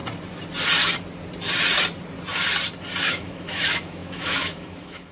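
A peeled raw potato being grated by hand on a stainless steel box grater: a rhythmic scraping rasp, about seven strokes, roughly one every three-quarters of a second.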